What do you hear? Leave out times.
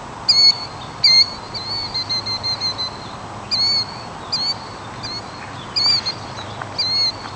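Birds giving short, sharp, high calls over and over, dozens of them in quick series.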